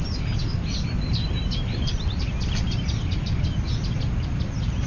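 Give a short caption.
Steady high-pitched insect drone, like crickets, with many short bird chirps scattered through it, over a low rumble.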